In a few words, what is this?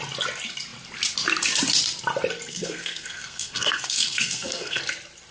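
water splashing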